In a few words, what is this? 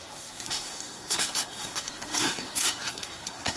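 hand work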